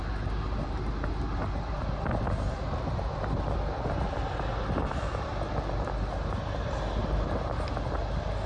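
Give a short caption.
Wind on the microphone with a steady low rumble beneath it, rising in a few brief gusts.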